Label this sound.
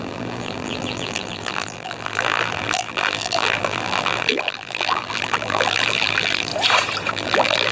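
water splashing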